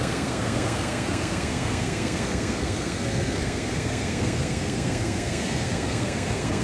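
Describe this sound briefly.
Heavy surf breaking against a concrete breakwater: a steady, loud rush of rough sea.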